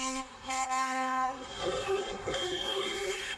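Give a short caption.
Lorries driving past one after another with their air horns sounding almost continuously, several horns of different pitches overlapping and changing, over the low running of diesel engines.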